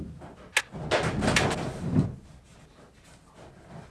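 Rectangular sheet-metal duct section being lifted and pushed into place overhead: a sharp click under a second in, then about a second and a half of metal scraping and rubbing.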